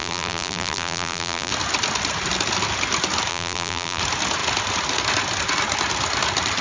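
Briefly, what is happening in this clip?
A long string of HO-scale model hopper cars rolling past on the track, their wheels making a fast, continuous clicking clatter.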